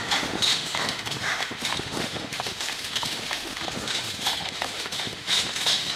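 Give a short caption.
Horse's hooves clip-clopping at a walk on a sandy gravel path as it pulls a carriage.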